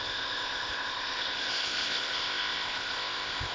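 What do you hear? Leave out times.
Marinated chicken pieces sizzling as they shallow-fry in hot vegetable oil in a non-stick skillet.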